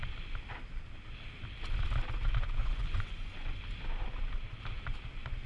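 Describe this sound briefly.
A Santa Cruz Nomad full-suspension mountain bike rolling fast down a rough dirt singletrack, heard on a bike-mounted action camera: a steady rumble of wind buffeting the microphone and tyres on dirt, with frequent knocks and rattles as the bike hits bumps.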